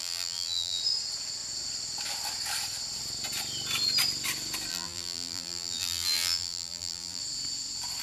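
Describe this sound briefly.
Insects chirring steadily in two high bands.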